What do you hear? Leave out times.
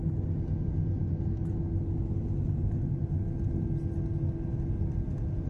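Boeing 737 cabin noise during the landing rollout: a loud, rushing rumble of engines and runway that eases slowly as the airliner slows.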